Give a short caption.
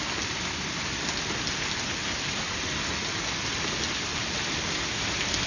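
Steady rain falling hard, a continuous hiss.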